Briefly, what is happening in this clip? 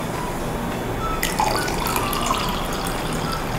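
Juice pouring in a thin stream from a steel tumbler into a tall glass and filling it, a steady trickle with short bright plinks from the liquid as it lands.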